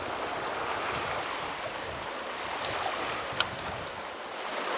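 Steady seaside noise of a light breeze and gentle sea wash at the shore, with one sharp click about three and a half seconds in.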